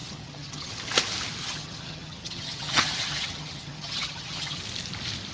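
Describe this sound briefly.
Water splashing as men wade in the shallows of a canal while net fishing.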